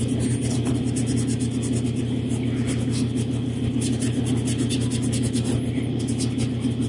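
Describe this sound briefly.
Irregular scratching and rubbing strokes as a metallic finish is worked by gloved hand into the detail of a small sculpted statue helmet, over a steady low hum.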